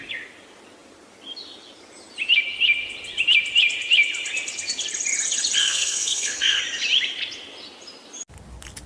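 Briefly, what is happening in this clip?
High-pitched bird chirps and calls in several bursts.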